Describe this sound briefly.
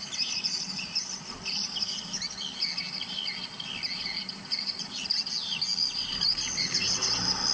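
Insects and birds calling together: many short, high chirps and trills overlapping without a break.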